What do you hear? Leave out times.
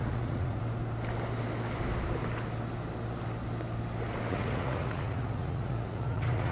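Rigid-hull inflatable boat running at speed, its engine a steady low drone over the rushing of the hull and wake through the water, with some wind on the microphone.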